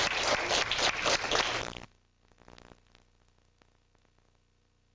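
Audience applauding, a dense clatter of many hands clapping that cuts off abruptly about two seconds in.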